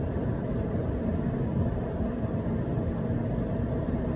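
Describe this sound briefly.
A compact cab utility vehicle with a front-mounted snowblower running, its engine and blower giving a steady low drone while it throws snow.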